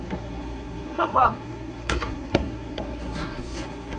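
A few sharp knocks from a small toy basketball being thrown and bouncing, the strongest about two seconds in. A short falling vocal sound comes a little after a second in.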